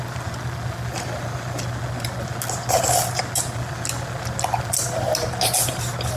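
A person chewing food and smacking their lips, close to the microphone: a scatter of soft wet clicks and smacks, busiest between about three and six seconds in, over a faint steady hum.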